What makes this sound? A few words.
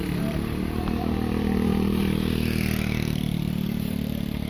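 bus engine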